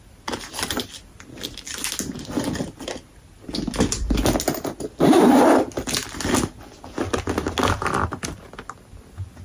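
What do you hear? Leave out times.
Faux-leather Loungefly mini backpack being turned over and handled, rustling and scraping in irregular bursts.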